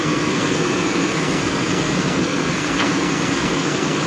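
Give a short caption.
JCB 3DX backhoe loader's diesel engine running steadily as the backhoe digs out a tree stump, with a few faint knocks.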